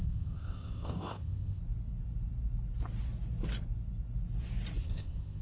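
A man sipping from a cup and breathing, heard as four short, soft mouth and breath sounds, the first a slurping sip about half a second in, over a steady low hum.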